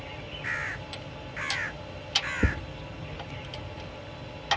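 A crow cawing three times, harsh calls about a second apart, with a few sharp clicks and a dull knock from metal fittings being handled.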